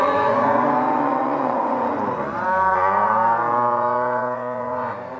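A herd of long-horned cattle mooing, several animals at once: long, drawn-out calls that overlap, one starting as another fades.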